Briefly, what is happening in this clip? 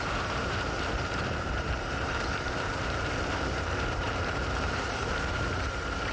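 A motor vehicle running steadily at low road speed.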